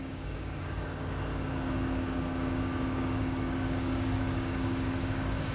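Steady mechanical drone of running shop machinery, a continuous hum with a low steady tone that grows slightly louder about one and a half seconds in.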